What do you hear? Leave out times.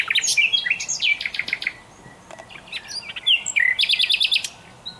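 Common nightingale singing.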